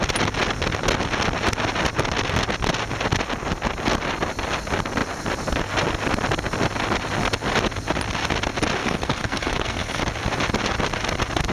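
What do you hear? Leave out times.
Heavy wind buffeting on a motorcycle-mounted microphone at road speed, with the motorcycle's engine running steadily underneath.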